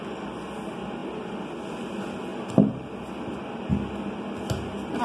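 A few light knocks of a glue tube and hands on paper over a tabletop, the loudest about two and a half seconds in, over a steady room hum.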